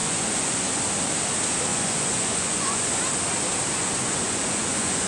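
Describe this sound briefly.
Steady rush of Niagara Falls and its churning river, an even, unbroken noise of falling and rushing water.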